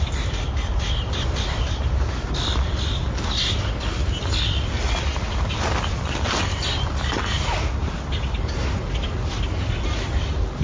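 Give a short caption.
Many wild birds chattering.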